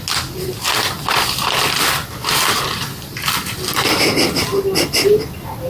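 Newspaper pages rustling and crinkling as a small child's hands smooth them flat and turn them: a string of short, soft rustles, several a second.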